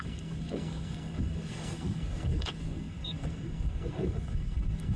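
Steady low rumble of wind and water on an open boat, with a faint steady hum underneath and a few light clicks.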